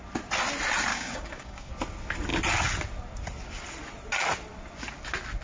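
Steel shovel scraping through a pile of wet sand-and-cement mortar on a concrete surface. Three strokes, the last a short, sharp scrape that is the loudest, about four and a half seconds in, with small knocks and clicks between.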